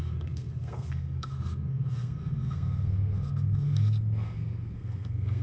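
Footsteps scuffing and crunching over dry twigs and gravel on an overgrown path, a scattering of irregular cracks and scrapes, over a steady low rumble.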